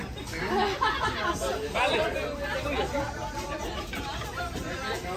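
Several people talking at once: casual chatter among a small group of guests, with no single voice standing out.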